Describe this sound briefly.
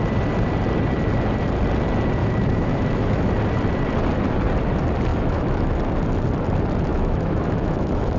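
Steady rushing road and wind noise from a vehicle moving along a paved road.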